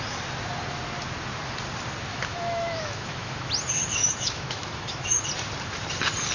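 Short, high-pitched animal squeaks, the loudest about halfway through and a couple more near the end, over a steady outdoor hiss.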